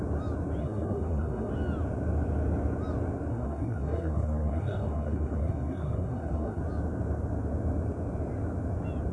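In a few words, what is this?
gull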